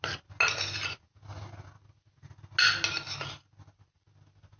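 A spoon clinking and scraping against a dish in a few short bursts while salt is added to urad dal batter, the loudest burst about three seconds in.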